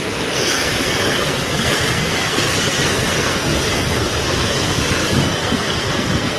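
Sea waves breaking and washing over a rocky shore as a steady surf roar, with wind buffeting the microphone.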